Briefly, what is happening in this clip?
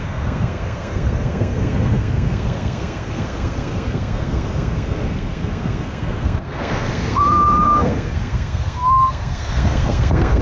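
Ocean surf breaking on the beach, with wind buffeting the microphone.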